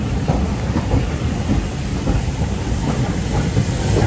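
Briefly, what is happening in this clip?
Steam train running along the track: a steady rumble of the coaches with the clack of wheels over rail joints.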